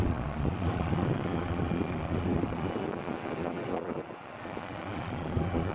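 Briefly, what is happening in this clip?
Heavy diesel earthmoving machinery running steadily under load.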